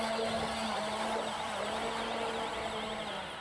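Motor of a radio-controlled model hydrofoil boat running at speed with a steady whine, over the hiss of spray off the hull and foils. The whine fades out about three seconds in as the boat moves away.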